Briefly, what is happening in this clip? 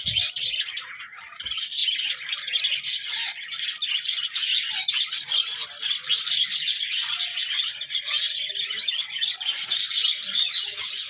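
Several budgerigars chattering continuously, a dense, high-pitched stream of chirps and warbles.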